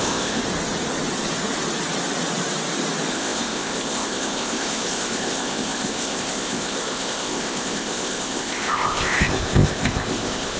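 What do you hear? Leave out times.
Waterfall pouring with a strong current, a steady rushing hiss.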